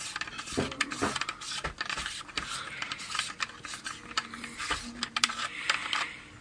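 Metal screw-on cap on the rear port of a Meade ETX-125 telescope being unscrewed by hand: a run of small scratchy clicks and rubs of metal threads and fingers, dying away about six seconds in.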